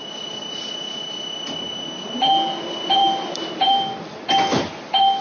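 Door-closing warning signal of a Škoda 30T low-floor tram standing at a stop: five short two-tone beeps about two-thirds of a second apart, with a thump near the fourth beep. Before the beeps, a steady high whine.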